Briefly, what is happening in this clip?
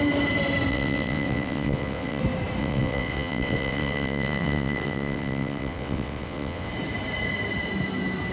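Southern Class 377 Electrostar electric multiple unit running slowly past along the platform. There is a steady high-pitched squeal from wheels or brakes, and a lower motor whine that falls in pitch as the train slows, over the rumble of the wheels on the rails.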